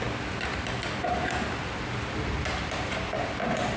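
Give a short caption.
Scattered light clicks and taps of banana-plug patch cords being handled and pushed into the sockets of an op-amp trainer panel, with a few small squeaks among them.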